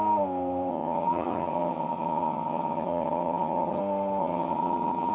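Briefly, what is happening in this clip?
Sea-Doo personal watercraft engine running at a steady pitch.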